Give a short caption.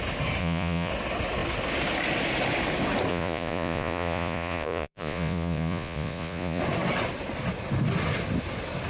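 Concrete mixer truck running as it discharges a load: the diesel engine and turning drum run steadily while concrete slides down the steel chute.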